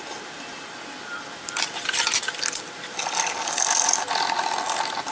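A few sharp clicks, then a cotton swab scrubbing scratchily over the bare solder pads of a circuit board, cleaning them after the old solder was wicked off.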